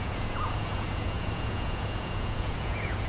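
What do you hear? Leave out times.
Steady rush of falling water from a waterfall, with forest ambience.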